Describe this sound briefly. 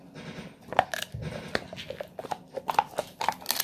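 Golden retriever chewing a dried pig ear treat: a long run of irregular, crackling crunches as its teeth break and tear the stiff ear.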